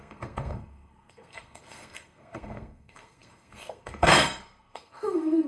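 Hands kneading and slapping thick slime in a large clear bowl, the bowl knocking and thumping against a wooden table in a few irregular hits, the loudest about four seconds in. Near the end comes a short, wavering, falling pitched squeak.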